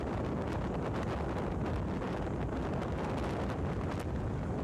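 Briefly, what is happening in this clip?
Steady wind rumble on the microphone of a camera held at the side window of a moving car, with the car's road noise underneath.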